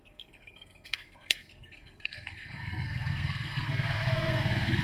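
A few faint clicks of a plastic opening tool against a phone frame, then about two and a half seconds in a hot air gun switches on and runs with a steady blowing hiss and low hum, used to soften the adhesive holding the phone's display.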